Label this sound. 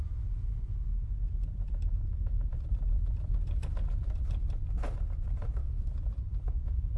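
rumble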